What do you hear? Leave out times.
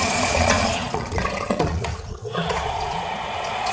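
Tap water from a two-handle sink faucet running into a small ceramic vanity basin.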